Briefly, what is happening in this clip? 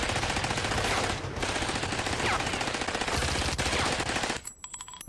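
Sustained automatic gunfire, loud and rapid.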